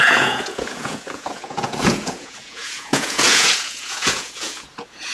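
Rustling and scraping of cardboard boxes and packaging being handled, coming in several separate bursts of noise.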